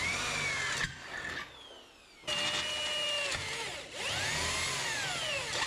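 Corded Ozito electric drill boring through a metal bracket, run in three bursts, with its motor whine dipping and rising in pitch as the speed changes under the bit's load.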